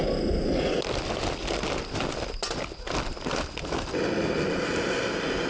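Butane torch hissing steadily as it lights kindling, then charcoal briquettes clattering into the stainless-steel grill as they are poured from a bag, about half a second in and for some three seconds; the torch then hisses again as it is played on the charcoal.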